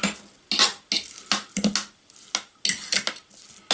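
Metal fork clicking and scraping against the plastic bowl of a food processor while stirring minced sausage meat, in irregular short strokes about three or four times a second at most.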